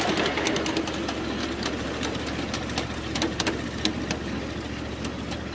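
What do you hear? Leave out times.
Ride-on 7.5-inch gauge diesel-outline locomotive's engine running steadily.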